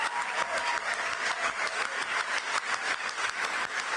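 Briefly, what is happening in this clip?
Audience applauding.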